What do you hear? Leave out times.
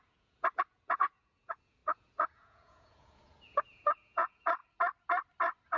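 Turkey yelping.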